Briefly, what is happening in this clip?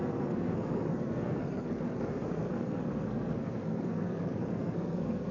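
Steady, loud rocket noise of Space Shuttle Columbia's two solid rocket boosters and three main engines during ascent.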